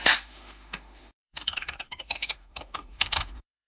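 Typing on a Commodore 64C keyboard: a quick run of key clicks lasting about two seconds, over a low electrical hum. A single sharp click comes shortly before the typing.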